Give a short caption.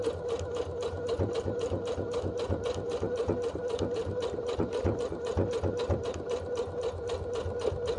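Domestic sewing machine doing free-motion quilting.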